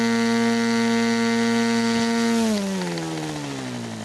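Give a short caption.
Fox .50 two-stroke model engine, converted to diesel with a Davis head, running at high speed on a 14x6 APC propeller: a loud, steady buzz.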